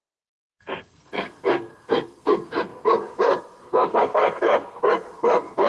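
Gorilla giving a rapid run of short, breathy panting calls, about three a second, starting about a second in.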